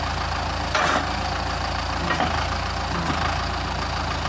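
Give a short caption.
Kubota compact tractor's diesel engine running steadily at idle.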